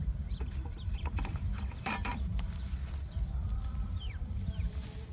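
Outdoor ambience with a steady low rumble and faint short chirps from birds, broken about two seconds in by a sharp double knock, the loudest sound.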